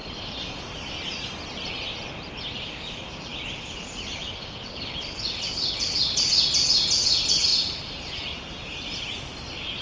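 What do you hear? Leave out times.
Forest dawn chorus.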